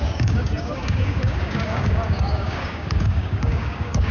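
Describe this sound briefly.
Basketballs bouncing on a hardwood gym floor at an irregular pace, mixed with players' running footsteps and calls, all echoing in a large hall.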